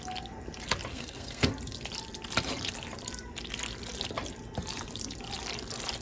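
Wet squishing and sloshing of cooked elbow macaroni being stirred and pressed down into cheese sauce in a pot with a spoon, with a few light knocks scattered through.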